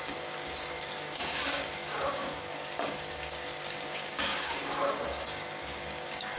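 Hot oil sizzling in a wok, its flame just turned off, as fried mutton pieces are lifted out with a metal slotted spatula. Three times, about a second and a half apart, the spatula scrapes or knocks against the pan.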